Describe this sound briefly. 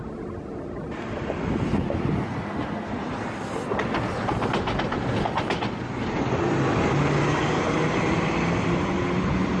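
A train running on the line.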